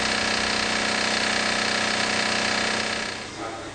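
A steady machine hum, holding one pitch, that fades down about three seconds in.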